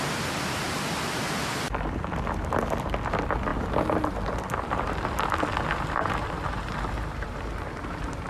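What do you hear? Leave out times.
Rushing water.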